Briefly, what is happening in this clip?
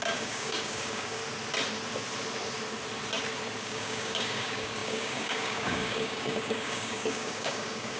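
Stir-frying vegetables and meat in a wok.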